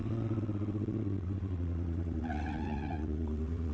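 Motorcycle engine slowing from riding speed, its pitch dropping, then settling to a steady idle as the bike rolls to a stop. A brief higher-pitched tone sounds about two and a half seconds in.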